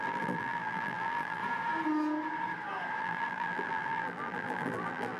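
Odakyu 1000-series electric train running, heard from inside the front cab: a steady rumble of the wheels with a high, steady squeal typical of wheel flanges rubbing on a curve, turning wavy near the end. A brief lower tone comes about one and a half seconds in.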